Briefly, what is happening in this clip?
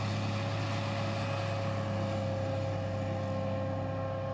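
John Deere 8800i forage harvester chopping whole-crop rye: a steady heavy engine drone under load with several high whining tones from the chopping machinery, along with the tractor running alongside.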